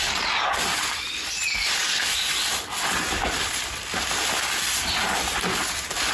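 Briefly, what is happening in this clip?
Foam-soaked sponges squeezed and kneaded by hand in a basin of soapy water: repeated wet squelching with foam and water running back into the basin. Bird chirps come a few times in the background.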